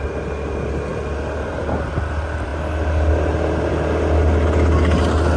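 Steady low rumble of a moving vehicle's engine and road noise, growing gradually louder.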